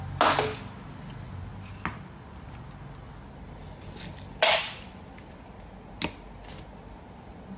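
Small plastic containers knocked over by a cat's paw and dropping onto a wooden surface, giving four sharp clacks. The loudest comes about halfway through.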